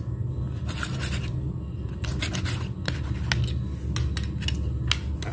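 Clear plastic ruler cutting through jelly slime and striking the marble floor beneath it: irregular sharp clicks and taps.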